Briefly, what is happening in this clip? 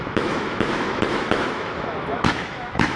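A 288-shot 'Triplex' firework cake (U31415) firing continuously.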